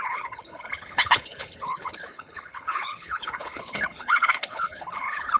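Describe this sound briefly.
White domestic turkeys calling in a dense, rapid run of clucks and chirps, with louder sharp calls now and then, while two toms fight.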